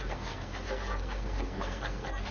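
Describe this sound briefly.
Felt-tip pen writing on paper: faint, quick, irregular scratches of handwriting strokes.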